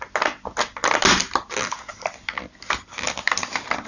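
Cardboard door of a Kinder advent calendar being pressed in and torn open with the fingers: irregular crackling and crinkling of the card, with one sharp snap about a second in.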